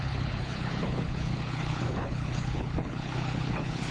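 Vehicle engine running steadily at a constant pitch in traffic, over a thick layer of road and wind noise.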